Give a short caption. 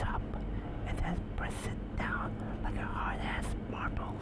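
A man whispering close to the microphone, with a few sharp clicks mixed in.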